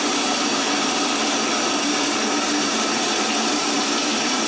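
Water running steadily from a bathtub faucet, a constant rush of splashing water.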